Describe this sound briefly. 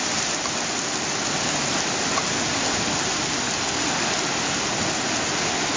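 Heavy rain falling steadily: a loud, even hiss with no letup.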